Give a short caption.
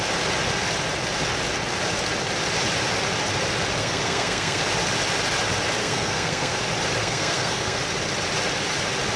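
Steady rushing noise of a car driving through heavy rain, heard from inside the car: rain on the windscreen and body and tyres on the wet road, with no distinct events.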